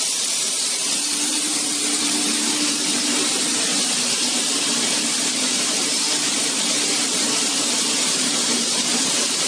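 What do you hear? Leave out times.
Tyre buffing machine grinding the worn tread off a giant OTR tyre: a loud, steady rasping noise over a low steady tone.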